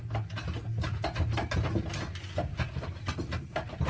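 Irregular metallic clinks and rattles as the 4L60E's input drum assembly is turned to work its 3-4 clutch plates onto the front planet carrier, a stiff fit that takes some fighting. A steady low hum runs underneath.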